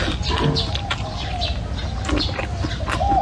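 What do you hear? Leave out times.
Close-up eating sounds: sharp wet clicks of chewing and lip smacks while braised pork belly and noodles are bitten and eaten. Short arching bird calls repeat irregularly in the background.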